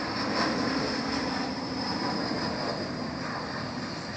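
Airbus A321 airliner's jet engines heard from below as it passes low on approach to land, gear down: a loud, steady rumble with a high whine that sinks slightly in pitch, easing off a little near the end.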